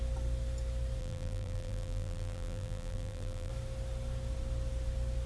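A steady single-pitched tone with a low hum beneath it, unchanging throughout; no spoon or jar sounds stand out.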